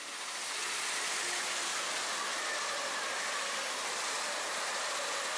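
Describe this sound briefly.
ICE high-speed electric train passing close by at speed: a loud rush of wheel and air noise.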